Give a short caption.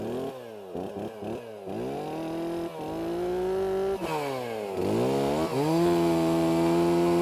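Chainsaw revving up and down several times.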